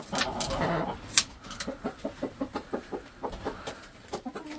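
Hens clucking in a coop: a run of short, low clucks, about three a second. A single sharp click comes about one and a half seconds in.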